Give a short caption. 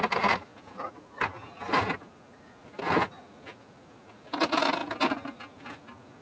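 Spanner work on the old electric motor's bolts and fittings: irregular metal clicks and short bursts of scraping as bolts are undone and parts are worked loose.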